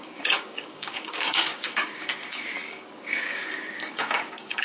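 Beyblade spinning-top parts clicking and clattering as they are handled and snapped together, with irregular sharp clicks and a couple of short scraping sounds.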